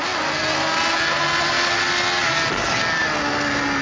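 Sports motorcycle engine running at road speed, heard from an on-board camera with wind rush over it; its note holds steady, then sags gradually in pitch over the last couple of seconds as the bike eases off.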